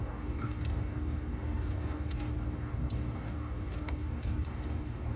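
Scattered light metallic clicks and ticks of a crescent wrench being adjusted and fitted onto a metal pipe plug, over a steady low hum.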